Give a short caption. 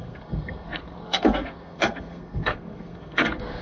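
A steel wrench clinking and knocking on the hold-down bolts of a skid steer's tilting cab while they are loosened. Irregular sharp metallic clicks come one at a time, with closer runs at times.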